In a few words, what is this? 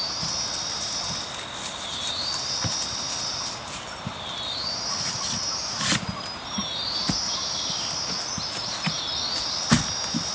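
insect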